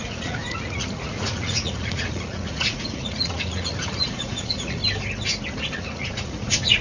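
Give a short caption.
Backyard aviary birds calling.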